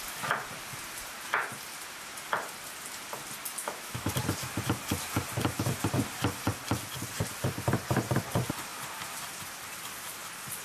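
Large kitchen knife chopping garlic on a wooden cutting board: a few single cuts about a second apart, then a quick run of chopping strikes, about four or five a second, from about four seconds in to nearly ten, over a steady hiss.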